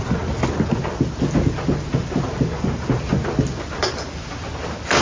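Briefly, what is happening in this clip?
Split firewood logs knocking and clattering as they are laid on a wood fire in a brick fireplace, with small crackles and clicks.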